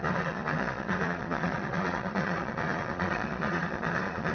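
1901 NA-class 2-6-2 tank steam locomotive No. 6 working under steam at speed, its exhaust chuffing in a fast, even rhythm.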